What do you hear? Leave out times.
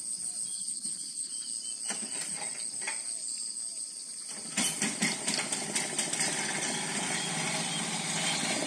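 Insects trill steadily.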